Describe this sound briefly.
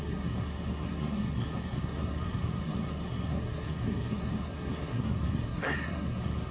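Night marsh ambience: a steady low rumble.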